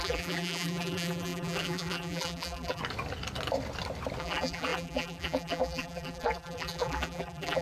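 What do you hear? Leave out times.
Raccoons crunching dry cat food kibble from a bowl: rapid, irregular crisp crunches and clicks that come in denser spells, over a low steady hum.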